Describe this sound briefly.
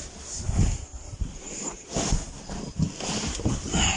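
Seat cushions and bedding being handled as a pull-out van sofa is laid flat into a double bed.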